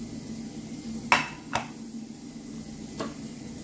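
Three sharp clinks of kitchenware, the first the loudest, two close together and a fainter one a second and a half later, over a steady low hum.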